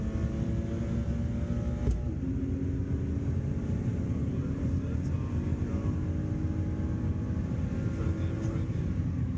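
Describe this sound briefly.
BMW E36 straight-six engines running, heard from inside one of the cars.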